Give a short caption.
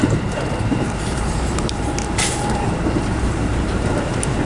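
Running noise of a JR West 221 series electric train heard from inside, just behind the cab: a steady rumble of wheels on rails over a low motor hum. Scattered sharp clicks and knocks.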